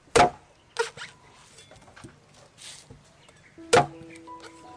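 Cleaver chopping into a young green coconut on a wooden chopping block: two sharp chops about half a second apart near the start, then a louder chop about four seconds in as the blade bites deep into the coconut.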